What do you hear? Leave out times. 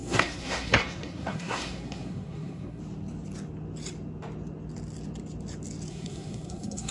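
Scissors snipping green construction paper, cutting out a small leaf.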